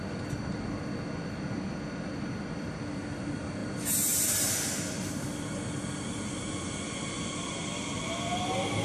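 Bombardier Talent 2 (class 1442) electric multiple unit standing at the platform with a steady hum. About three and a half seconds in there is a short, loud hiss of air. Near the end the train starts to pull away, and the whine of its traction drive rises in pitch.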